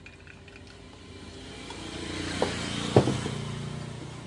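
A motor vehicle passing by: its noise swells to a peak about three seconds in and then fades. Two sharp clicks come close together near the peak.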